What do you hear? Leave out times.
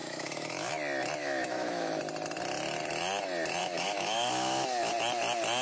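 Two-stroke chainsaw ripping a log lengthwise, running near full throttle. Its engine pitch sags under load and climbs back again and again as the chain bites and eases in the cut.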